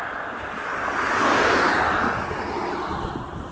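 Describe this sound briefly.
Road traffic passing close by.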